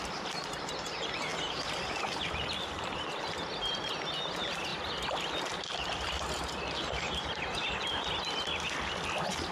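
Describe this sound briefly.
Riverside ambience: a steady rush of river water with many small birds chirping and singing throughout, and a few short clicks.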